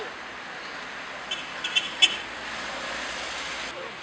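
Street ambience: a steady wash of road traffic with the voices of a crowd gathered on the pavement. A few brief sharp sounds come about halfway through.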